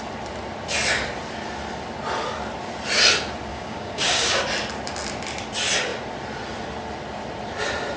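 A man's short, forceful breaths, about six sharp gasps and exhalations a second or two apart, the loudest about three seconds in. This is the hard breathing of exertion while he strains to bend a 7/16-inch cold-rolled steel bar by hand.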